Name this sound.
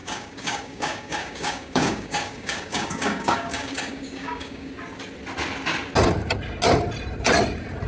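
hammer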